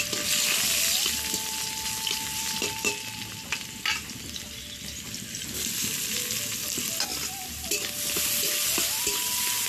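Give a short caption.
Garlic, red chili and onion sizzling in hot oil in a black iron wok, with a metal spatula scraping and clicking against the pan as they are stirred.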